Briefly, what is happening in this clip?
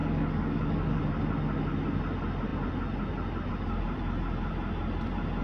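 Steady mechanical drone with a strong low hum.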